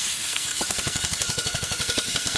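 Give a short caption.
Oxy-acetylene torch hissing as it heats a seized rototiller tine hub.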